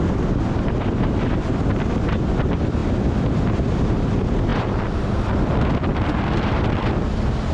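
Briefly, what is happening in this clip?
Heavy, steady wind noise on the microphone of a moving motorcycle, with the Honda CB400SF Super Four's inline-four engine running beneath it.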